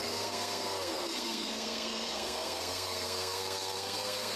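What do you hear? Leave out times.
Two-stroke chainsaw carving into a wooden log, revving up under the cut and dropping back over and over.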